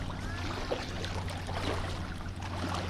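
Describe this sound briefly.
Seaside ambience: surf washing in under a steady low engine hum, with scattered small clicks and knocks.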